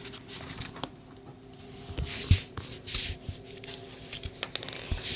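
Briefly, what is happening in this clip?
Handling noise: irregular rustling and scratchy swishes as the recording phone is moved about over the colouring book, with a few soft thumps.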